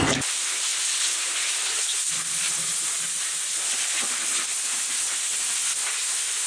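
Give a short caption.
Abrasive sandblasting of a diesel engine part: a steady, even hiss of the blast hose, stripping the old red paint.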